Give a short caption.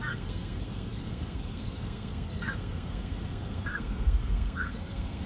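Birds calling outdoors: about seven short calls scattered through.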